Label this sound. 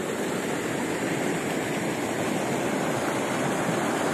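river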